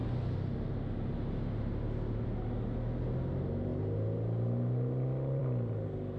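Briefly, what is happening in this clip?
Kia Rondo's exhaust note as the car drives slowly.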